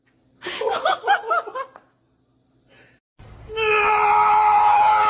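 A person laughing in short bursts for about a second. A few seconds later a louder, steady, held sound with several fixed pitches comes in and continues.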